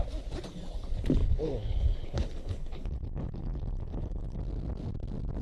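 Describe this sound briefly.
Ski boat under way on a lake: its engine and the wind on the microphone make a steady low rumble.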